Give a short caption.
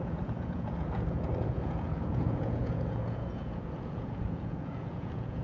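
Distant helicopter flying over the mountain: a steady low rotor drone.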